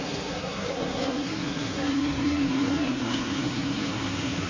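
Bottle conveyor line and its drive motors running: a steady machine hum with one strong constant tone, over an even noise, with a few faint light clicks.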